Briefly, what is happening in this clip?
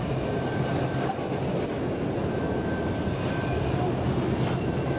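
Freight train wagons rolling past close by, wheels rumbling and clattering over the rails, with short bursts of high-pitched wheel squeal.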